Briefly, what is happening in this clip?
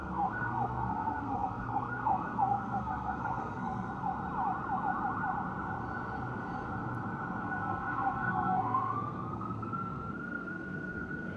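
Fire engine siren on a code 3 response, sliding slowly up and down in a wail.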